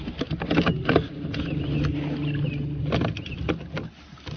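A steady mechanical hum lasting about three seconds, with several sharp clicks and knocks around it.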